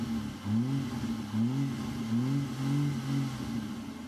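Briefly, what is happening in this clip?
2011 Lincoln MKS 3.7 V6 revved in quick blips while parked, heard through an axle-back exhaust with Vibrant Performance mufflers and quad tips.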